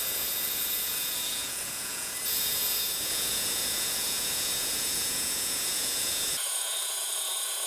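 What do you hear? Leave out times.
Metal lathe running under power while turning an SG iron stuffing box, the motor and gearing giving a steady whine over the hiss of the cut. The sound changes abruptly several times, as if cut between takes.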